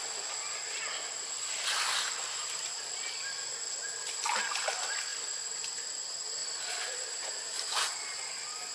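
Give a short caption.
Steady high-pitched insect drone at two constant pitches.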